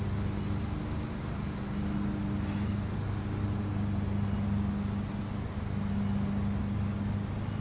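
A steady low motor hum with a constant pitch.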